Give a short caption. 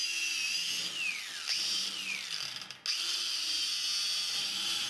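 Stark CAG 1800 cordless angle grinder spinning a wire cup brush against a steel angle with a high whine.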